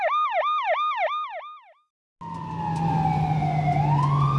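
Ambulance siren in a fast yelp, about four rise-and-fall cycles a second, fading out about two seconds in. After a brief silence, a fire engine siren starts with a slow wail that falls and then rises, over a low engine rumble.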